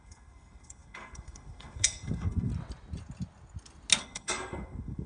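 Pliers working on a shipping container's door lock bar: two sharp metallic clicks, about two seconds apart, over low thumping handling noise.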